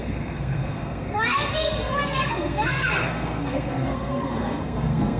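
Children's voices and chatter, with a child's high-pitched calls rising and falling in pitch twice, about a second in and again about two and a half seconds in.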